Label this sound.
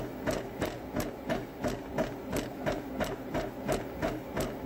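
thumping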